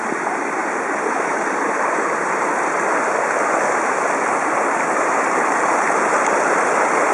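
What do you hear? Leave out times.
Small rocky stream running over stones.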